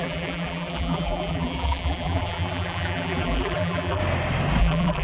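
Forklift engine running with a steady low rumble that grows louder about four and a half seconds in.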